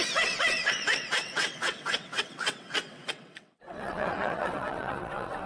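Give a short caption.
Canned laughter.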